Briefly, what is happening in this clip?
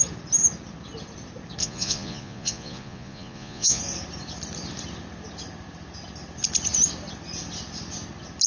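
A caged cabai gunung flowerpecker calling.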